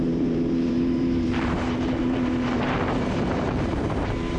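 Outboard motor of a small boat running at steady cruising speed, a constant-pitched drone under the rush of wind on the microphone and water along the hull. The rushing noise grows louder for a second or so near the middle.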